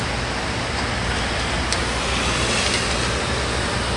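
A vehicle engine idling: a steady low rumble.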